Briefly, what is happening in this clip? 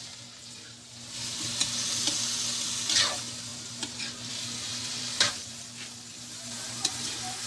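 Sliced bottle gourd with sardines sizzling in a metal wok while a metal ladle stirs it.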